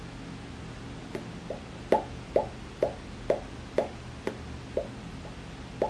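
Oil glugging out of a glass bottle into a plastic funnel as it is poured. About a dozen short, regular plops come roughly two a second, starting about one and a half seconds in, as air bubbles back into the bottle neck.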